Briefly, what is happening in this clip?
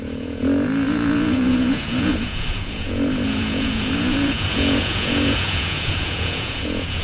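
Enduro dirt bike engine ridden hard over rough ground, its revs climbing and falling as the throttle opens and closes.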